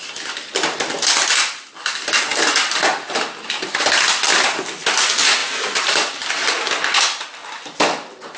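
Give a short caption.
Aluminium magnetic bars of a pop-up display stand clacking and clicking against each other and the tile floor as they are gathered and stacked, a run of irregular sharp knocks.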